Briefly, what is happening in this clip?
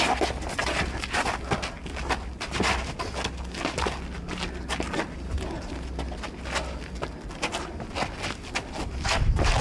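Bare-knuckle boxers trading punches with taped hands: an irregular run of sharp slaps and knocks of fists on skin and shuffling feet.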